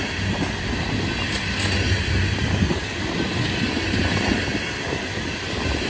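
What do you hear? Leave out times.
Loaded coal hopper cars of a freight train rolling past close by: a steady low rumble with irregular clanks and clatter from the wheels on the rails.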